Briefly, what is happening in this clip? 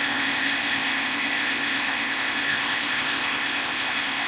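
NutriBullet Rx blender motor running at a steady speed, blending a smoothie of leafy greens, frozen berries, oats and protein powder in its stainless-steel pitcher. It makes one unchanging motor tone over loud, even whirring.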